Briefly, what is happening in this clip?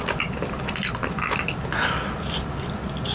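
A person biting and chewing a chewy rice cake (tteokbokki) in thick spicy sauce, close to the microphone: irregular short mouth clicks over a steady low hum.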